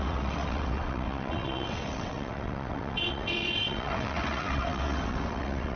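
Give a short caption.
Road traffic: cars and minibuses pass one after another, their engine and tyre noise swelling and fading.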